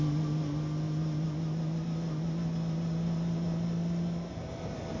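Yamaha YXZ1000R side-by-side's three-cylinder engine running steadily under throttle as it drives along a dirt trail, its pitch creeping up slightly and then easing off about four and a half seconds in. A steady rush of noise runs underneath.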